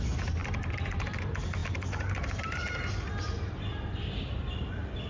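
A rapid run of typewriter-style clicks lasting about two seconds, as on-screen caption text is typed out, over a low rumble.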